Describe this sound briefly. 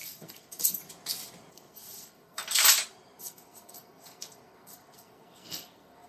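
Hand tools clinking and knocking against a refrigerator's sheet-metal cabinet as screwdriver and wrenches are handled and picked up.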